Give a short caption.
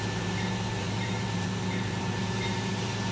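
Diesel-electric locomotive running steadily, heard from inside its cab as the train moves, a constant low drone with a steady higher hum over it.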